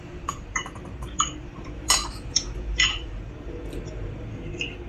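Metal spoon and fork clinking and scraping against a ceramic bowl and plate while eating: a handful of scattered light clicks, the loudest about two seconds in.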